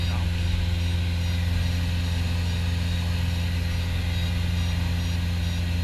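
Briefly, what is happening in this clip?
Piper PA-44 Seminole's twin piston engines and propellers running steadily in flight, heard inside the cockpit as a low, even drone.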